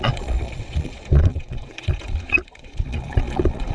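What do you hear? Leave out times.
Muffled water sounds picked up underwater by a camera in a waterproof housing.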